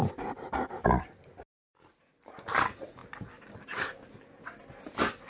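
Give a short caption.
A Great Dane and a Border Collie play-wrestling and growling at each other.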